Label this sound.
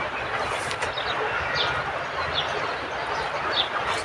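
birds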